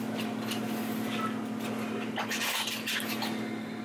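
Sounds of eating at a table: a few short clicks and rustles of takeout food containers and wrappers, the loudest about two and a half seconds in, over a steady low hum.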